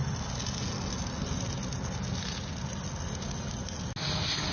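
Dry-aged NY strip steak sizzling steadily as it sears on its edge on a quarter-inch steel griddle plate at about 575–580 degrees, with a brief louder burst of hiss about four seconds in.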